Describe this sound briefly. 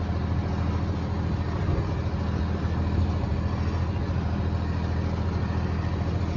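John Deere 5050D tractor's three-cylinder turbo diesel running steadily at working revs under the load of a 7-foot rotavator, its note holding without dropping.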